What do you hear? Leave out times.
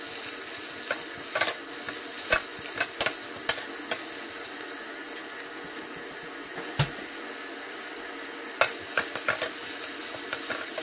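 Chopped onions and garlic sizzling in hot oil in a stainless steel pan while a metal slotted spoon stirs them, with frequent sharp clicks and scrapes of the spoon against the pan.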